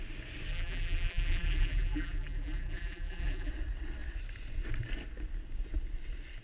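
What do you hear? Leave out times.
Skiing or snowboarding down a groomed run: a steady swish of sliding over snow, with louder hissing scrapes where the edges carve turns, and a low wind rumble on the microphone.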